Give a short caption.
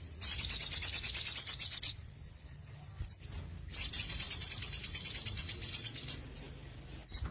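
Male olive-backed sunbird singing.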